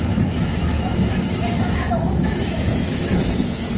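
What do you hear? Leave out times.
Streetcar running on its rails: a steady low rumble with a high, steady squeal of the steel wheels on the track.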